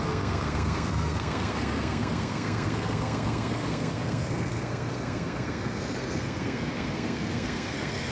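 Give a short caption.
City road traffic at a busy intersection: cars, a box truck, buses and a trolleybus pass with steady engine hum and tyre noise on asphalt.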